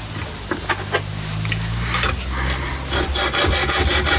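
Hacksaw cutting a cast pewter sprue held in a bench vise. A few light clicks and taps as the saw is set to the work, then from about three seconds in, quick, even rasping strokes of the blade through the soft metal.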